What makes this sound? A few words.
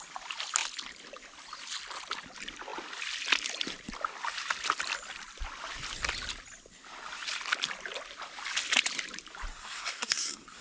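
kayak paddle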